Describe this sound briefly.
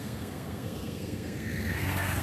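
Road traffic on a wet bridge: a steady low rumble of passing engines.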